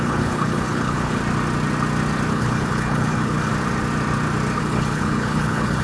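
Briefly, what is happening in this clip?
Steady low hum of an idling engine.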